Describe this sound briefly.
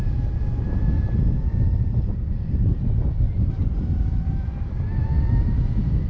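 Wind buffeting the microphone over the faint whine of a Stark Varg electric dirt bike's motor, rising and falling in pitch as it is ridden.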